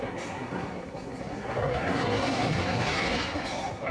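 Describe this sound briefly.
Automatic electric furnace lining vibrator running, its vibrating head compacting ramming mass inside the furnace. It makes a loud, steady rattling clatter over a constant whine.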